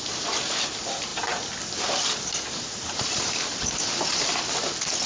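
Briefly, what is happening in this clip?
Plastic bag crinkling and rustling as a dog noses and digs into it, in irregular crackles throughout.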